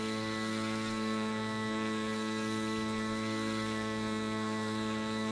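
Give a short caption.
A steady buzzing hum with many evenly spaced overtones, unchanging in pitch and level throughout.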